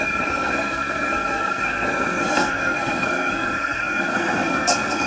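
Propane fish-fryer burner, rated about 58,000 BTU, running at full flame under a carbon steel wok: a steady rushing noise with a thin steady whistle, broken by a couple of brief faint clicks about two and a half and four and a half seconds in.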